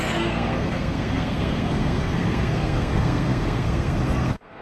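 Steady road-traffic noise with a low rumble. It cuts off abruptly about four and a half seconds in, and a similar, slightly quieter traffic noise resumes at once.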